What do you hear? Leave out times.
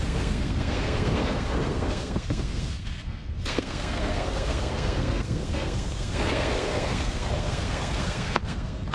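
Wind buffeting the microphone in a heavy, uneven rumble while riding a snowboard, with the rush of the board sliding over snow.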